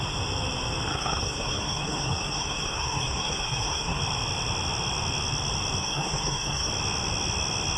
The Centrum, Austin, TX, USA - frogs in creek
Frogs croaking in a creek at night. Recorded with a Tascam DR40.